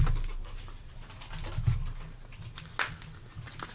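Trading cards and a plastic card holder handled on a desk: soft low bumps at first, then a single sharp plastic click about three seconds in and a lighter click just before the end.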